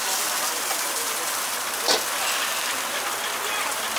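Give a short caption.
Egg pancake batter and fillings sizzling in oil on a street-food griddle, a steady crackling hiss.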